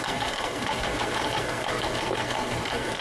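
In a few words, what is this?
rats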